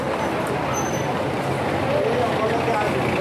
Unnamed Road, Maymyo, Myanmar (Birma) - pyin u lwin may myo central market II
pyin u lwin may myo central market II